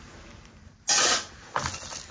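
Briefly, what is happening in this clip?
Jewelry being handled.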